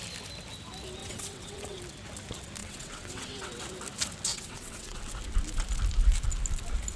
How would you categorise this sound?
Soundscapes > Nature